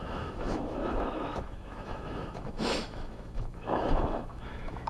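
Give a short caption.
Metal farm gate being unlatched by hand: clanks and rattles of the steel gate and its catch.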